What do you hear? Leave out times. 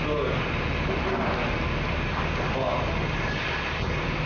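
2002 Nissan Frontier's 3.3-litre V6 engine idling steadily, a low even rumble.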